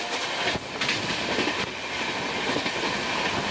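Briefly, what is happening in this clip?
Shatabdi Express LHB coaches running at speed: a steady rumble and rush of wheels on rail, broken by a few sharp clicks at irregular moments.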